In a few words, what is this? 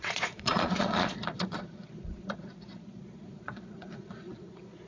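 metal bracket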